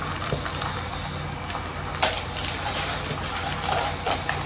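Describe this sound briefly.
Soaked rice being added to a cooking pot of chicken masala and worked in: scattered short clinks and scrapes against the pot over a steady low hum.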